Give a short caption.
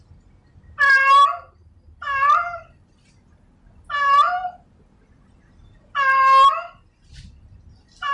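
A cat meowing over and over.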